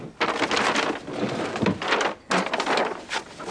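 A dresser drawer sliding open and clothes being rummaged and rustled out of it, with a few sharp knocks.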